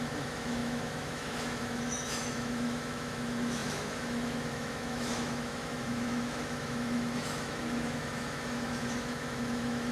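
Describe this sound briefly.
Steady drone of a running motor with a low, slightly pulsing hum. A few light metal clicks come and go as engine parts are handled.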